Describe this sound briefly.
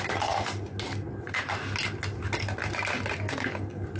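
Plastic toy fruit pieces and a plastic toy knife clicking and clacking against a plastic cutting board and each other, with a few short rasping sounds as the cut halves are pulled apart.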